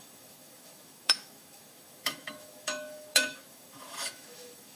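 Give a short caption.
Sharp, irregular clinks of a metal skimmer against a saucepan and a small glass bowl, about ten of them, a few ringing briefly. The milk-solid foam is being skimmed off melted butter to clarify it.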